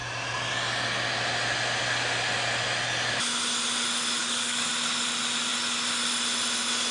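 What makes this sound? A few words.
heat gun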